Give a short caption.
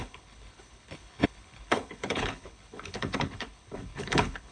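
Clattering and knocking from a motorized rack-and-pinion door lock and the door it bolts.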